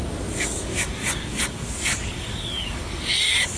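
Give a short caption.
Songbirds calling in the tree canopy.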